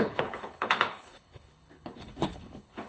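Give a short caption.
Power cord of a SawStop jobsite table saw being unwound from its plastic cord wrap and plugged into a wall outlet.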